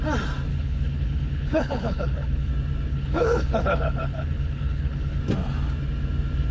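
Steady low rumble of an idling semi-truck diesel engine heard inside the cab, with a man's short grunts and mutters every second or two.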